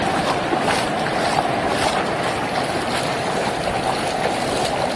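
Steady rushing noise of brown floodwater flowing across a road, even throughout with no distinct events.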